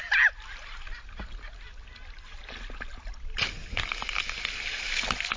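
A brief yell at the start. Then, about three and a half seconds in, a person plunges into the river with a big splash, and water sprays and slaps for a couple of seconds.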